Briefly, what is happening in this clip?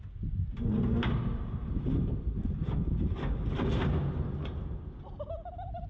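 Steel 20-foot shipping container being dragged off the back of a flatbed trailer by a truck-pulled strap: metal scraping and knocking, a short squeal, and heavy thuds as its rear end tips down onto the ground, over a loud low rumble.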